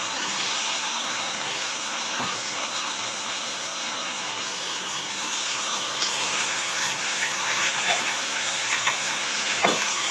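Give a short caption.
Spiced oil and masala sizzling in a kadai, stirred with a ladle that clicks and scrapes against the pan. After raw chicken pieces are added, the sizzle is louder.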